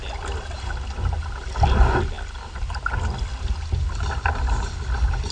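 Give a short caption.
Wind buffeting the microphone with water slapping and splashing against a kayak's hull as it moves over choppy lake water, with a couple of louder splashes.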